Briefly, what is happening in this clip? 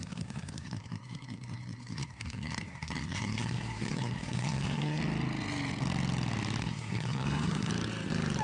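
Race car engine revving hard, its pitch rising and falling over and over as it accelerates and shifts, with short breaks between revs.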